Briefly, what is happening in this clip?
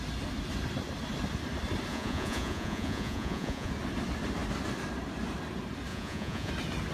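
Freight cars clattering past.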